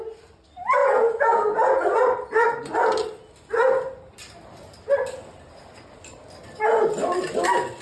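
Hunting hounds barking in their kennel runs: a quick string of barks a second or two in, a couple of single barks, then another string near the end.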